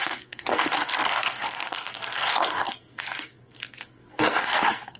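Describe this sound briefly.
Hockey card retail pack wrappers being torn open and crumpled, in irregular bursts of crinkling and ripping with short pauses.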